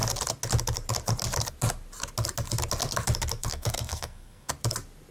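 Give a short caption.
Typing on a MacBook laptop keyboard.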